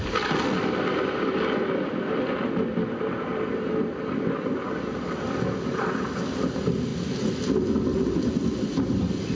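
Loud, steady noise of a crowd in a hall: a dense roar of many voices with no single voice standing out.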